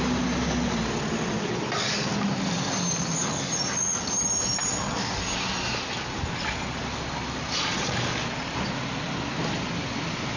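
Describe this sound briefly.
Garbage truck's diesel engine.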